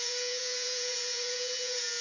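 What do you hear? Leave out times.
Handheld pneumatic grinder grinding metal bare so a weld will take. A couple of short bursts come first.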